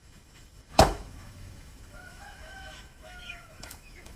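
A single sharp knock about a second in, then a drawn-out bird call, likely a rooster crowing, held for about a second in the background.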